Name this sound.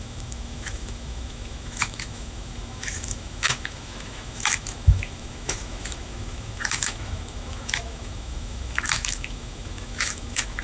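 tortoise eating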